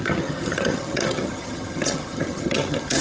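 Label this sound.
screwdriver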